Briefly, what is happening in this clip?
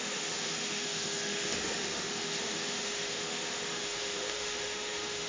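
iRobot Roomba e5 robot vacuum running steadily, its motor giving a constant hum over an even rushing noise.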